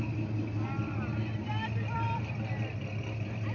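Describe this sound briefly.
The V8 engine of a classic Chevrolet Chevelle SS running with a steady low rumble as the car drives slowly past.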